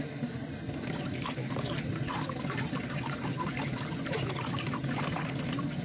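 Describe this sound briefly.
Kitchen tap running a thin steady stream into a water-filled bowl in a stainless steel sink, with scattered small clicks and splashes throughout.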